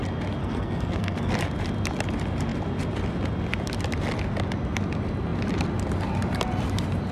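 Shin-Keisei 8800 series electric train pulling slowly out of the station, a steady running rumble with sharp, irregular clicks and clacks from its wheels over the rail joints.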